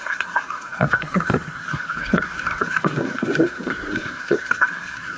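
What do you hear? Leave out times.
Underwater ambience heard through a diver's camera.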